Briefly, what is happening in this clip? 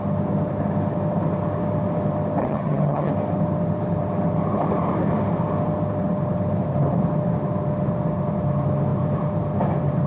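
JR West 221 series electric train, with field-added excitation control, running at a steady speed, heard on board: a steady drive whine over a low rumble, with a few sharp clicks from the wheels over the rails.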